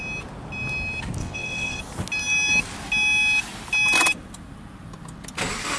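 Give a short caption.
A car door shuts with a couple of thumps.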